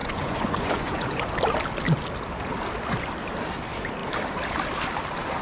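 Sea water washing and sloshing over shore rocks close to the microphone, a steady rushing noise dotted with small splashes and clicks, with some wind on the microphone.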